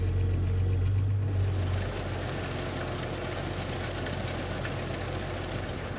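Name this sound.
tractor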